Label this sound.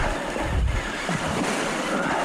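wind and stream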